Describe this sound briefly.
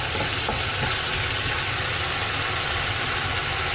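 Chopped onion frying in hot oil in a non-stick wok, sizzling steadily with a few light knocks.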